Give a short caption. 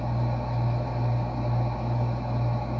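Refrigerator compressor running.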